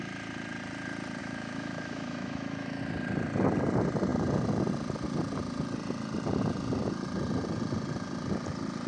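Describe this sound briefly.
Suzuki outboard motor running steadily at cruising speed, pushing an inflatable boat across the water.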